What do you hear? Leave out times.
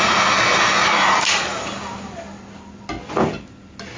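Heat gun blowing steadily over a wet acrylic pour painting.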